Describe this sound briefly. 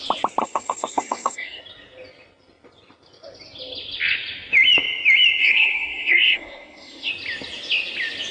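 Songbirds chirping and twittering in repeated high phrases.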